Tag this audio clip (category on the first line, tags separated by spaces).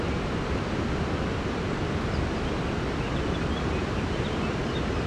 Sound effects > Natural elements and explosions
Tascam dam white-noise urbain 2025 hand-held City Albi Early-morning Wind-cover Saturday WS8 Rode Tarn noise 81000 Early Occitanie FR-AV2 France handheld Single-mic-mono Mono NT5 morning water Outdoor